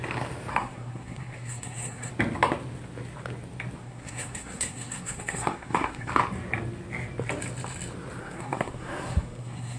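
Toy poodle eating dry food from its bowl: faint, irregular crunching and clicks of teeth and kibble against the bowl.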